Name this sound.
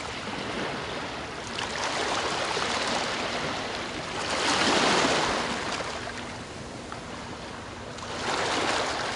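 waves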